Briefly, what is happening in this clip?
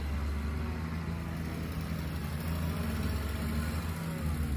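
Heavy diesel engine of earth-moving machinery running under changing load.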